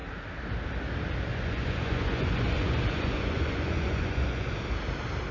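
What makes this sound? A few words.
waves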